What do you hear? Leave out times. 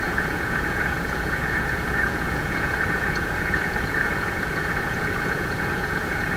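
Waterfall pouring steadily into an indoor koi pond, a continuous splashing rush of falling water with no breaks.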